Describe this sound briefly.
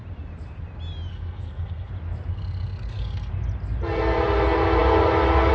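Norfolk Southern diesel locomotive approaching.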